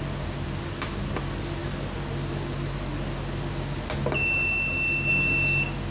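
Push buttons on a homemade box counter clicking twice about half a second in and twice again about three and a half seconds in, followed by one steady high-pitched beep of about a second and a half from the counter's buzzer as the reset-counter option is set to YES.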